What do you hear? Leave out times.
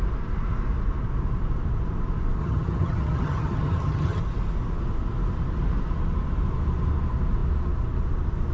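A car driving along a city street: a steady low rumble of engine and tyre noise, with a few faint swells as traffic passes.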